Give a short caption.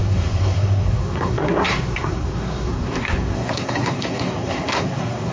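Irregular clicks and light knocks of hands working metal bolts and hardware on a white pinewood crib frame during assembly, over a low room hum.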